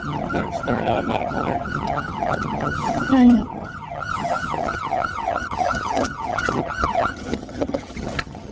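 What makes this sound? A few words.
police siren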